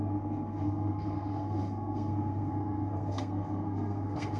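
Steady mechanical hum of a running appliance: a low drone with a thin higher tone held over it, and a few faint soft clicks near the end.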